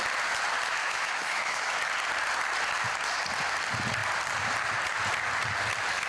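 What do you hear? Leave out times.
A roomful of people applauding steadily at full strength: a long ovation.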